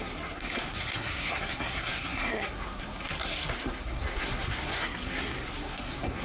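Rottweiler pawing and digging in a shallow stream: water splashing and sloshing, with scattered sharp knocks as it works at stones and concrete on the bottom.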